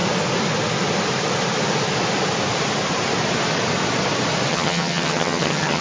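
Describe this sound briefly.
Steady rush of water pouring through the open sluice gates and over the spillway of a small stone dam into foaming whitewater.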